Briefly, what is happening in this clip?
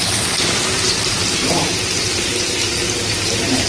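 Marinated fish pieces frying in hot oil in a pan: a steady sizzle.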